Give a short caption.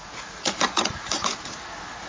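Small cardboard box being opened by hand and a plastic LNB slid out of it.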